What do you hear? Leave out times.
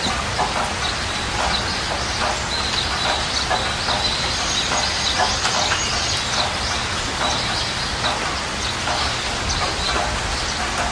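Outdoor ambience: a steady low rumble with many short, irregular ticks throughout and faint high chirping now and then.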